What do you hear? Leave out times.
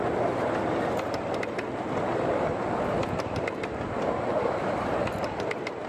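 Miniature ride-on railway train rolling past close by: a steady rumble of small steel wheels on the track, with frequent irregular clicks from wheels crossing rail joints.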